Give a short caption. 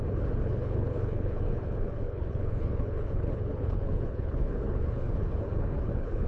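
Kawasaki Versys 650 parallel-twin engine running steadily at cruise in sixth gear, with wind and road noise on the microphone.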